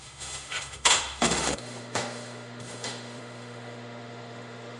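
Metal clinks and knocks from handling a perforated steel seismic strap on a water heater, the loudest about a second in. Then a steady low hum with a couple of faint clicks.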